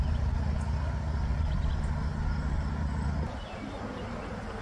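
A low engine rumble with a steady hum, cutting off suddenly about three and a half seconds in and leaving only faint outdoor background.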